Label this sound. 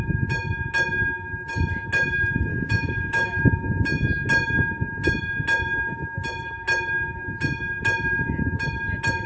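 crossing bell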